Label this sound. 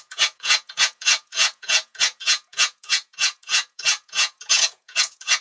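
rust scraping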